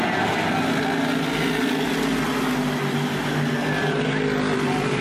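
A field of modified race cars' V8 engines running together as the pack circles the oval, a steady, loud drone.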